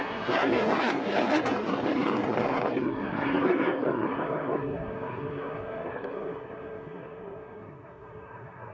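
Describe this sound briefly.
Eurofighter Typhoon and Supermarine Spitfire passing together in close formation.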